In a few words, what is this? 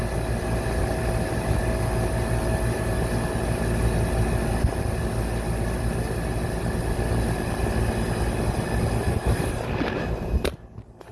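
air conditioner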